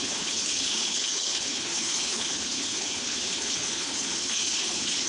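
Hot oil sizzling steadily in a frying pan as finely chopped onions are dropped into it by hand.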